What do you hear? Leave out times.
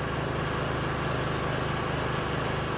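Crane truck's diesel engine running steadily.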